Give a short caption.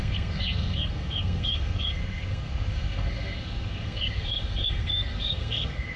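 Duckling peeping in runs of quick, high calls, with a few short bursts of water sound as it paddles.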